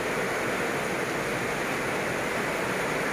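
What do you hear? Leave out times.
Heavy rain pouring down onto a road and grass verge: a loud, steady hiss of the downpour.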